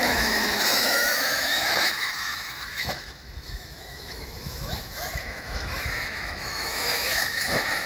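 Arrma FireTeam RC truck with a Spektrum Firma 1250 kV brushless motor on 8S, its motor whine rising and falling as it is driven over concrete skatepark ramps. Its tyres hiss on the concrete, and a few sharp knocks are heard, about two seconds in, three seconds in and again near the end.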